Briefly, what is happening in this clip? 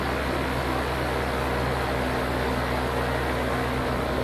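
Vittorazi Atom 80 single-cylinder two-stroke paramotor engine and propeller running at a steady cruise power in flight, an even drone.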